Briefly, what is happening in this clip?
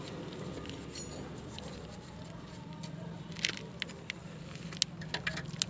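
Metal clicks and scrapes of a spanner and hand unscrewing the engine sump drain plug on a JCB backhoe loader.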